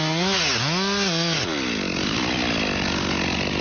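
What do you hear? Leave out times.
Two-stroke chainsaw cutting wood, its throttle opened and released again and again.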